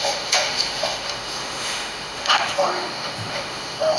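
A few sharp taps and clicks of a marker on a paper mat over a tabletop as a sum is written, with a couple of brief, quiet bits of voice.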